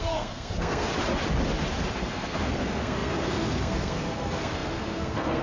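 Storm at sea: a loud crash of water about a second in, then a steady rush of wind and surf that surges again near the end.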